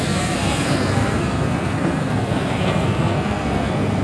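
Steady rumble and hiss of a fighter jet's engine running on the ramp at low power, with no clear rise or fall.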